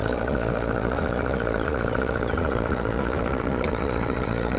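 Engine idling steadily, its note pulsing fast and evenly, with a brief click near the end.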